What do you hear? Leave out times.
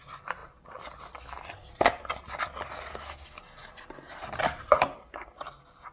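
Cardboard packaging being opened and handled by hand: irregular scraping and rubbing of card, with many short sharp taps and clicks.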